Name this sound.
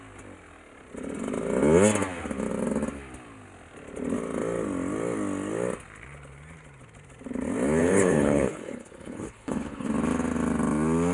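dirt bike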